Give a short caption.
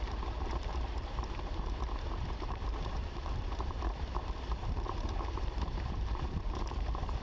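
Mountain bike rolling steadily on a gravel road: knobby tyres crunching over loose stones and the bike rattling, under steady wind rumble on the bike-mounted microphone.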